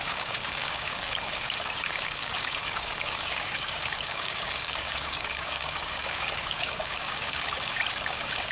Warren Landing Rd, Garrison, NY, USA - Small Stream of Water
Recording of a small stream of water next to the Constitution Marsh Audubon Center.
29 February, ~16:00